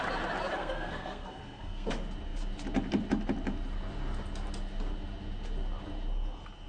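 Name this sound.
audience laughter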